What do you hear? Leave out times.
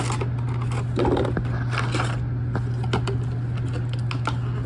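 Small plastic clicks and taps with a few short rustles as toy figures and their plastic and cardboard packaging are handled, over a steady low hum.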